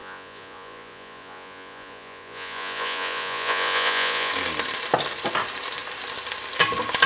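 Onion, garlic and small dried shrimp sautéing in oil in a stainless steel pot: a faint sizzle that gets clearly louder about two and a half seconds in, then a spatula stirring and knocking against the pot over the last few seconds.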